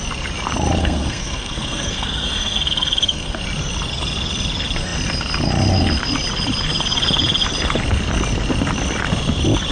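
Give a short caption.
Night insects trilling in regular repeated phrases, over the rustling and snuffling of wild boar rooting and feeding on scattered grain.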